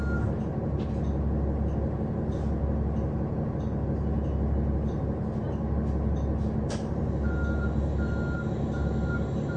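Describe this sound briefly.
Cummins ISL9 inline-six diesel of a Nova LFS city bus idling, heard from inside the bus, with two short runs of high repeated beeps.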